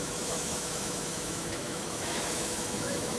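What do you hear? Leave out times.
Film blowing machine running: a steady mix of motor, roller and blower noise with a thin high whine on top.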